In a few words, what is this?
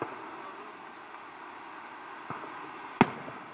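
fireworks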